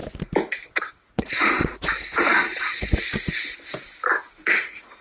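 Kitchen handling sounds: irregular clicks and knocks, with about two and a half seconds of scraping, rustling noise in the middle.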